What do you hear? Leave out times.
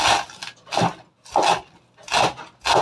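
Kitchen knife chopping garlic chives on a wooden cutting board.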